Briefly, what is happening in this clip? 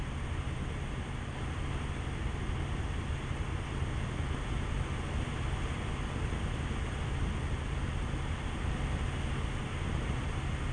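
Helicopter in steady cruise flight: continuous engine and rotor noise, heaviest in the low bass, with no change in level.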